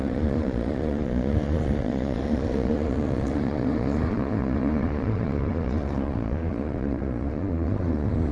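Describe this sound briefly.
Steady traffic on an elevated ring road, with lorries passing: a continuous low rumble of engines and tyres that does not let up.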